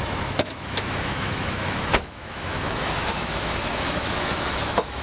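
Suzuki Dzire's AGS automated manual transmission warming up: a steady mechanical hum from the car's front, over which the bonnet being unlatched and lifted gives a few sharp clicks and one loud clack about two seconds in.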